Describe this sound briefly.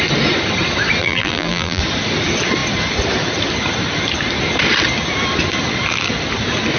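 A steady, high-pitched insect chorus drones without a break.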